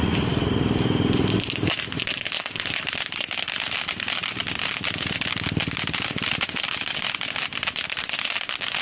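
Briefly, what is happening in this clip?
Large ground fountain firework (an Annai rainbow colour-changing fountain) spraying sparks.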